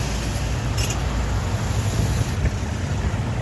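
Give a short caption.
Road traffic: cars and a motor scooter driving past close by over a steady low rumble.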